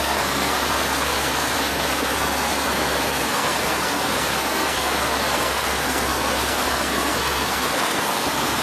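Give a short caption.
Rushing water of a rocky mountain stream cascading over small falls: a steady, even hiss.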